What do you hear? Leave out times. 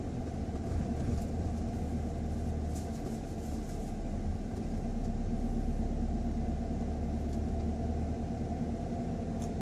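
A car being driven at steady city speed, heard from inside the cabin: a continuous low rumble of engine and tyre noise that holds even throughout.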